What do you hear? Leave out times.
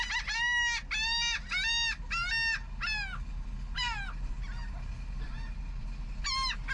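A flock of gulls calling over one another.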